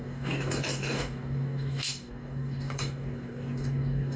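KEVA wooden planks being handled and placed on a plank build: a short scraping rustle of wood on wood about half a second in, then a sharp click of a plank set down about two seconds in and a lighter click a second later, over a steady low hum.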